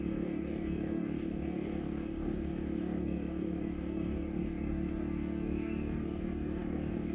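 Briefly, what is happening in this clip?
Dual-sport dirt bike engine running steadily under way.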